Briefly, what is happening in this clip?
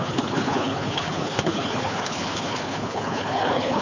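Busy noodle-stall kitchen sounds: a steady background of indistinct voices with light clinks of ladles, bowls and metal pots, and a few sharp knocks.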